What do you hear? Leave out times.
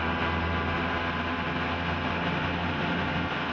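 Twin Mercury 225 hp OptiMax two-stroke direct-injection outboards running at speed, with wind and water noise.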